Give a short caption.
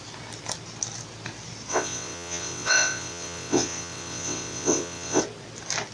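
A metal utensil stirring a crumbly cornmeal-and-flour dough mix in a glass bowl: scattered soft scrapes and clicks.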